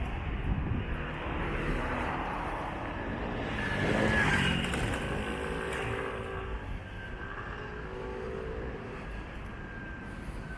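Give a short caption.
Street traffic.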